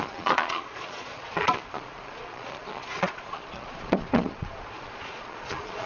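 A series of irregular knocks and clatter, like objects being handled and set down, over a low background noise.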